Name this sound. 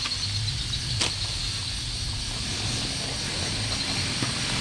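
engine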